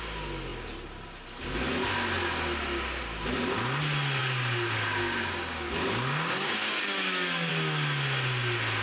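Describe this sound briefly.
Renault Mégane Coupé GT TCe 180's 1.6-litre turbocharged four-cylinder petrol engine, heard from outside at the exhaust, revved repeatedly with the car standing still. About eight quick rises in revs, each falling slowly back toward idle.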